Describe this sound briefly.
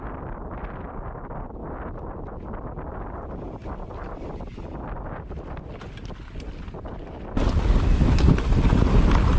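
Wind buffeting a camera microphone while mountain bikes ride down a rocky trail, with the tyres and bike knocking and rattling over the rocks.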